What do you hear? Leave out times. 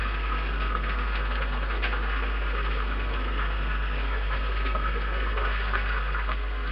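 Steady low hum and even hiss of recording noise, with no distinct sounds standing out.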